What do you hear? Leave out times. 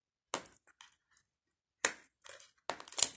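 A small cardboard box being opened by hand and a plastic bag pulled out of it: scattered clicks and short tearing rustles.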